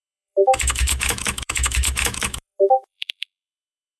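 Rapid computer-keyboard typing for about two seconds, set between two identical short three-note message chimes. The chimes mark a chat message going out and a reply coming in. Near the end come three light taps of a phone's on-screen keyboard.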